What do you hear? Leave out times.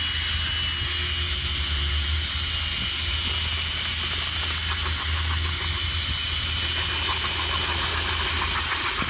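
Electric drill with a paddle mixer running steadily, churning thick SikaTop 123 Plus repair mortar in a plastic bucket, with a steady motor whine. The mortar is nearly at the stiff, cookie-dough consistency wanted, the final stage of mixing.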